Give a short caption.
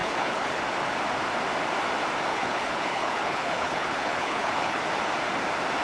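Shell Falls, a large waterfall plunging through a rock canyon, rushing as one steady, even wash of water noise; the falls are running high with spring snowmelt.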